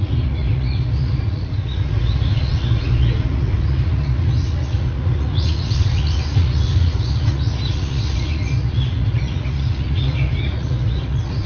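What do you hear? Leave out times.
Steady low outdoor rumble, with small birds chirping in many short calls throughout.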